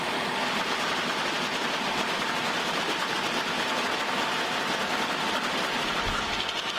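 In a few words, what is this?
electric motor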